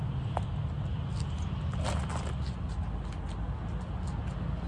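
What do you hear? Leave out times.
Lacrosse balls being passed and caught between several players' sticks: scattered, irregular clicks and knocks of ball on stick heads over a steady low rumble.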